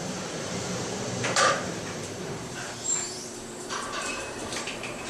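Elevator car ride heard from inside the car, with a steady hum. A single sharp knock rings briefly about one and a half seconds in. From about halfway on come a few lighter clicks and faint tones as the car comes in to its landing.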